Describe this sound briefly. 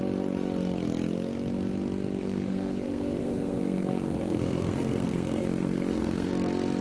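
Honda walk-behind lawn mower's single-cylinder four-stroke engine running at a steady pitch while cutting overgrown grass.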